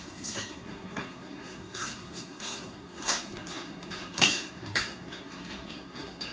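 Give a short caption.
Spoons and forks clinking and scraping on plates while eating, in irregular, scattered taps.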